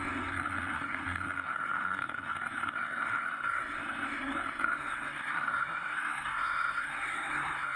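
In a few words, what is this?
kart engine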